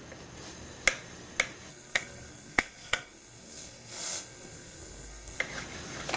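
Chef's knife blade clicking against a granite countertop as it cuts lengthwise through a rolled log of dough: five sharp clicks about half a second apart, a brief hiss, then a few softer clicks.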